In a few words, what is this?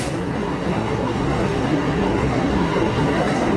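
train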